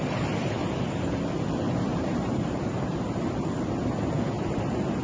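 Rushing floodwater of a swollen, muddy river, a steady even rush of fast-moving water.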